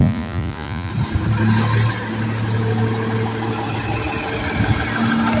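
Garbage truck's diesel engine running with a steady low hum, and a knock right at the start.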